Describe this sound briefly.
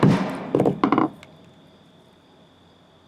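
Rubber mallet striking a muscovite-coated garnet rock on a wooden board.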